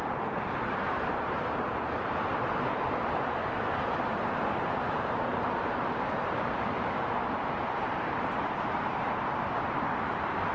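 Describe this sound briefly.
Jet airliner engine noise.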